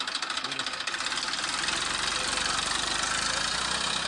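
Massey Ferguson 241 DI tractor's three-cylinder diesel engine running with a rapid, even chug, growing louder and heavier about one and a half seconds in as the tractor pulls off with a disc harrow under load.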